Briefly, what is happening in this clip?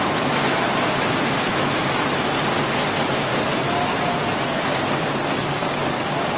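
Large arena crowd applauding and cheering, a dense roar of clapping with a few faint shouts, slowly dying down.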